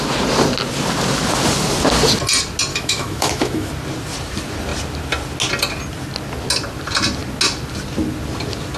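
Scattered light clicks, clinks and taps of hard objects being handled, with a duller thud about one and a half seconds in.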